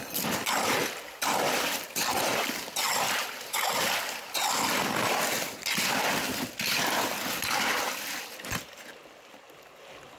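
A short-handled digging tool chops and scoops into wet creek gravel about twice a second, throwing gravel and water in splashes. It is digging out a metal-detector signal. The strokes stop near the end, after one last sharp knock.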